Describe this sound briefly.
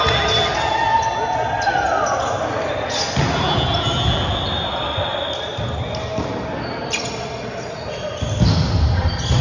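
Indoor volleyball play in a large gym hall: players' shouts and chatter echo under a run of sharp hits of the ball.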